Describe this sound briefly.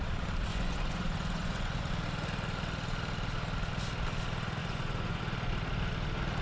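Fire engines idling: a steady low engine hum.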